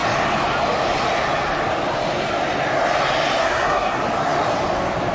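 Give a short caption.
Steady roaring hiss of superheated steam venting from a small geyser beside a constantly boiling hot-spring pool.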